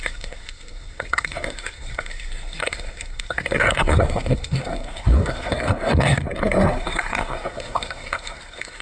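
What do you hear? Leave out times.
Muffled water sloshing and gurgling heard through a submerged camera.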